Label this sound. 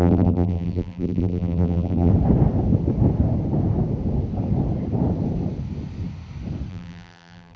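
wind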